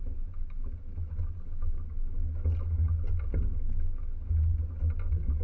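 Wind buffeting the camera microphone on a small sailboat under way, a gusting low rumble, with water splashing at the hull and a few sharp knocks, the clearest near the middle.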